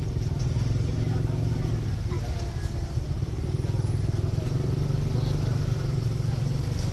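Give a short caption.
Busy street-market ambience: many people talking at once, with motorcycle engines running and passing close by.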